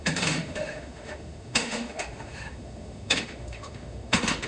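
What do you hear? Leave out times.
Aluminium pans, lids and utensils clinking and knocking at a gas stove, over light sizzling of chopped tomatoes cooking in a small pan.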